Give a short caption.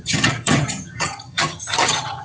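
Utensils and containers being handled at a crepe hotplate: about half a dozen sharp knocks and clicks, some with a short metallic ring.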